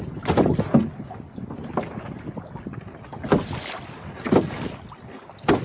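Water splashing and lapping against a wooden canoe's hull as it moves through choppy water, in surges about every second or so, with wind rumbling on the microphone.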